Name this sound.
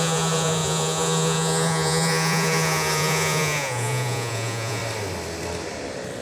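engine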